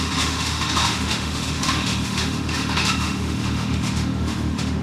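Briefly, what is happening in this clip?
Engine of a large tracked wood chipper running steadily as the machine is driven along.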